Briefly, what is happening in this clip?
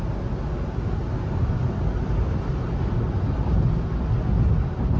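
Tire and road noise inside the cabin of a Rivian R1T electric pickup at about 70 mph on new Falken Wildpeak AT all-terrain tires. It is a steady low rumble and hiss with no engine sound, which the owner finds almost negligible.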